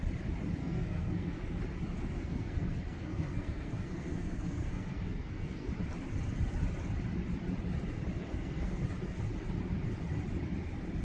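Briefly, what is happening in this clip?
Steady cabin noise of an airliner on descent before landing: a constant low rumble of engines and airflow heard from a window seat, with a faint steady whine above it.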